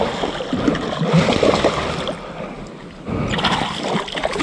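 Water splashing and sloshing against a kayak's plastic hull as a hooked kahawai thrashes at the surface beside it. The splashing comes in two bouts, with a lull of about a second between them.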